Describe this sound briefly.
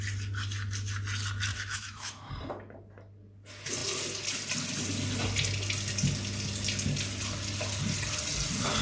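Manual toothbrush scrubbing teeth in quick, irregular strokes over a low steady hum.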